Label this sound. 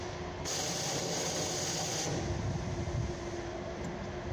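workshop noise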